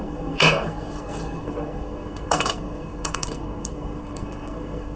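Plastic mustard squeeze bottle handled: a sharp click from the cap near the start, then a few smaller clicks and sputters as mustard is squeezed out onto the food.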